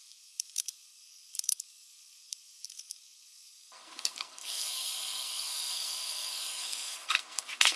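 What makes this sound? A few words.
heat gun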